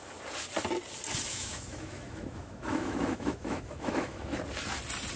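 Snow shovel scraping and scooping snow on a mobile home's roof in a series of irregular strokes. Near the end a shovelful of snow slides off the roof edge and lands with a heavier whump.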